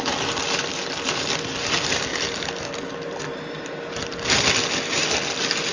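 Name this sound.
plastic bag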